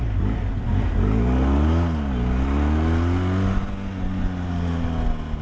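Benelli TRK 502X's parallel-twin engine pulling the bike up through the gears: the revs climb, drop at a gear change about two seconds in, climb again more slowly, then level off.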